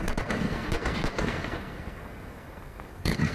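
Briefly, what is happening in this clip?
Aerial firework shells launching and bursting: dense volleys of sharp bangs and crackling that ease off and start again several times.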